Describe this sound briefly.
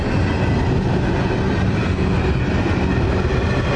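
Double-stack intermodal well cars rolling past: a steady rumble of steel wheels on rail, with a few clicks over the rail joints.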